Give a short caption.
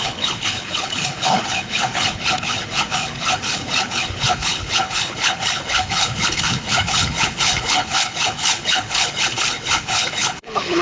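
Hand sawing through a pipe clamped in a pipe vise.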